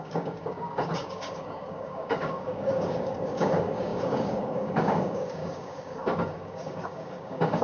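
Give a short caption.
Running noise inside a JR West 681 series limited express train car.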